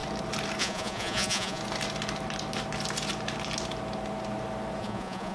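Light crinkling and clicking of hands handling a plastic zip-top bag of sour cream and a crunchy hard taco shell, busiest in the first few seconds and sparse afterwards, over a steady low hum.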